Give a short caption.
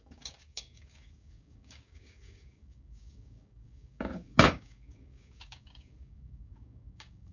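Metal clutch parts and hand tools clinking on a workbench as a scooter clutch is taken apart: the retaining ring and steel clutch plates are removed. There are a few separate sharp clinks.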